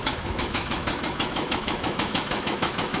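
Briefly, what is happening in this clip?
The engine of an early horseless carriage running with a steady, rapid, evenly spaced chugging beat.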